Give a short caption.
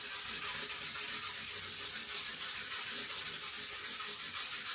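A stick of charcoal scrubbed back and forth over drawing paper on an easel, laying a dark tone across the sheet.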